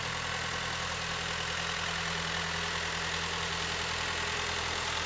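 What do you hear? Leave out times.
Mitsubishi MTX 24 compact tractor's diesel engine idling steadily at an even, unchanging speed.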